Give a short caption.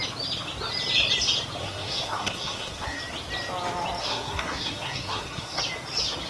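Chickens clucking.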